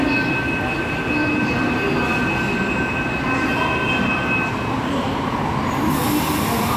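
Mumbai Metro train standing at a platform just before it departs. A steady high two-note tone sounds over a low rumble and stops about four and a half seconds in, and a burst of hiss comes near the end.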